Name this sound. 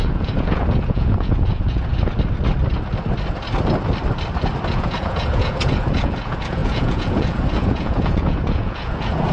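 steam train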